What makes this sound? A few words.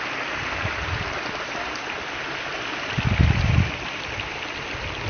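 stream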